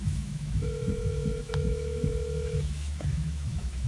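Telephone ringback tone of an outgoing call playing from a smartphone's speaker: one steady ring about two seconds long, starting about half a second in, with a faint click partway through.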